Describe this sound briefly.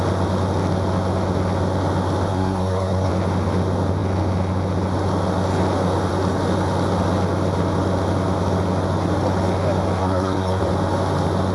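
Cessna 208 Caravan's PT6A turboprop engine and propeller running steadily in flight, heard inside the cockpit as a constant loud low drone with a rushing noise over it and no change in pitch.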